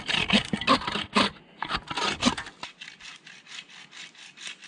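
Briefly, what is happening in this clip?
A saw cutting through evergreen branches in runs of quick back-and-forth strokes, with short pauses between cuts.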